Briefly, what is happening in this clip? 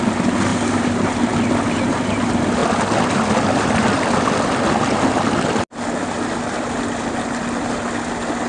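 Heavy stream of water gushing from an irrigation tube-well pipe and splashing into a brick tank, over a steady mechanical hum.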